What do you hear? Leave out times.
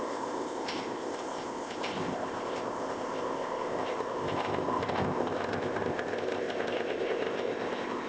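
0 gauge model train running past on the layout.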